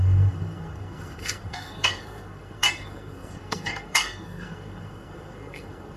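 Stainless steel plate clinking several times with a short metallic ring as besan dough is cut and rolled on it. Around six light clinks come between about a second and a half and four seconds in.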